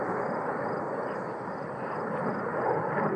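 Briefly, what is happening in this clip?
Jet noise from a formation of four F/A-18 Hornets flying a loop.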